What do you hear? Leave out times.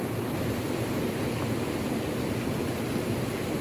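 Waterfall pouring steadily.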